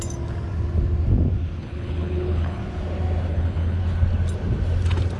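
Steady low rumble of city traffic, with a few light clicks.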